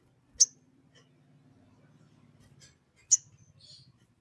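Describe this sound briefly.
Male olive-backed sunbird calling a challenge at a rival.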